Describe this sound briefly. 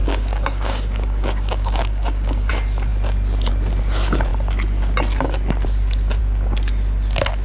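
Close-up chewing and crunching of raw, crisp vegetables, with irregular crunches throughout and a steady low hum underneath.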